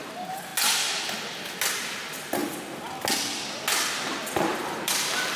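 Steel swords striking plate armour and shields in armoured combat: about ten hard blows, roughly one every half second to a second, each ringing briefly in the hall.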